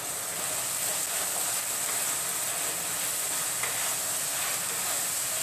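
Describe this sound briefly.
Sliced onions, green chillies, garlic, ginger and curry leaves sizzling steadily in hot coconut oil in a clay pot, stirred with a wooden spatula.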